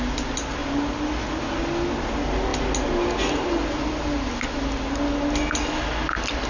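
Scattered soft clicks of a computer mouse, a dozen or so at irregular intervals, over a faint steady low hum.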